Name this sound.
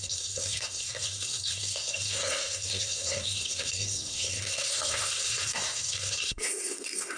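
frying oil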